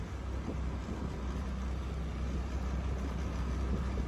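Motor scooter running steadily on the move over a rough lane, with wind rumbling on the microphone.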